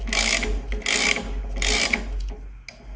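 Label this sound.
ratchet wrench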